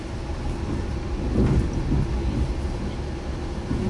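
Steady low rumble of a moving passenger train, heard from inside a sleeper compartment.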